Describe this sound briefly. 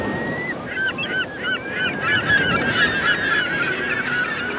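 Sea surf washing, fading in from silence, with gulls calling over it.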